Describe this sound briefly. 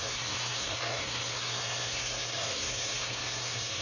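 Spiced onion-tomato masala with chickpeas sizzling as it fries in a non-stick pot, stirred and scraped with a plastic slotted spatula.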